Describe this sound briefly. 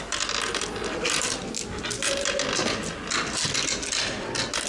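Oware seeds clicking and rattling as they are dropped one by one into the pits of a wooden oware board, in quick runs of clicks with short pauses between moves.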